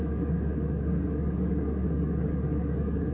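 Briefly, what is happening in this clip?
Cabin noise aboard an Airbus A320 airliner in flight on descent.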